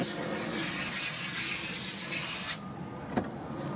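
A steady hiss for about two and a half seconds that cuts off suddenly, then a single sharp click from the SUV's driver door latch as the door is opened.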